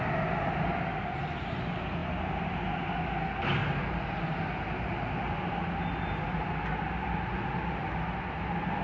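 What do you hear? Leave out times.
A go-kart driving round an indoor track, heard from on board.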